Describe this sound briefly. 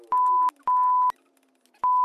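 Censor bleeps.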